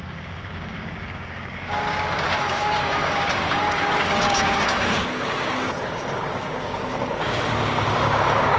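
Tank engines running: a steady low rumble that shifts several times, with a thin high squeal for a few seconds near the middle.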